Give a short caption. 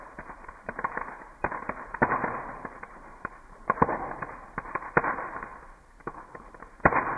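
Campfire burning in a metal mesh fire basket, crackling and popping with many sharp snaps at irregular intervals, some in quick clusters.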